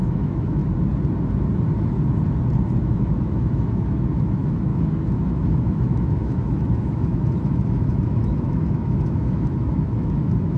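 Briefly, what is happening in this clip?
Steady cabin noise of a Boeing 737-900 in descent on approach, heard inside the cabin: a low rumble of airflow and CFM56-7B turbofan engines, with a faint steady whine above it.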